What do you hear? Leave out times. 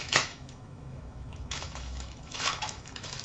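Upper Deck Series 1 hockey card pack wrappers crinkling and being torn open, heard as short, scattered rustles.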